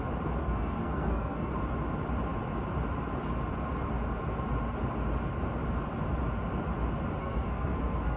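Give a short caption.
MBTA Red Line subway car running at speed, heard from inside the car: a steady rumble of wheels on rail.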